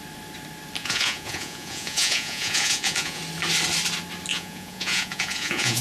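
Paper rustling and flicking as the pages of a new hardcover comic book are turned and handled: a string of short, irregular rustles.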